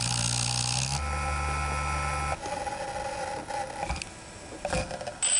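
A quadcopter drone's small electric motors, heard through its onboard camera, start up with a rush of air and a whirring hum about a third of half a second in. The sound settles to a steadier, quieter hum that stops under two and a half seconds in. A click follows near the end, then a high beep.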